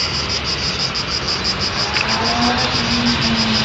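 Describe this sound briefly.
Cicadas singing in a steady, evenly pulsing chorus over a low rumble of traffic.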